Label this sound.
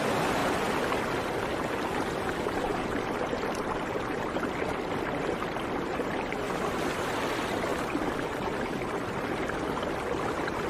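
rushing noise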